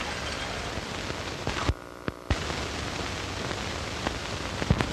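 Steady rain on an old film soundtrack: an even hiss with a few sharp clicks. The hiss drops out for about half a second about two seconds in.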